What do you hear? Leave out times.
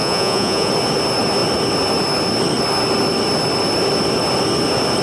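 Onboard camera audio of a small electric FPV airplane in flight.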